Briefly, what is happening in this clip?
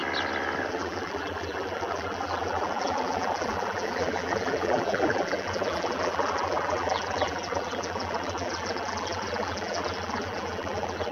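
Steady rumble of a diesel train engine running out of view, over a constant low hum.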